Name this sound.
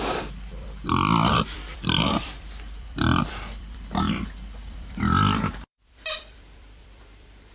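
pig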